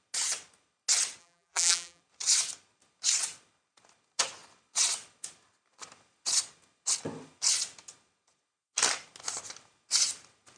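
Sickle blade of spring steel slicing through a sheet of paper again and again: about sixteen short, quick slicing rips, roughly two a second, with brief pauses around three and a half and eight and a half seconds in. The cuts are a test of how sharp the edge is.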